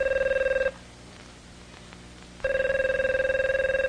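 Telephone ringing twice with a fluttering, trilling tone. The first ring stops just under a second in, and the next starts about two and a half seconds in.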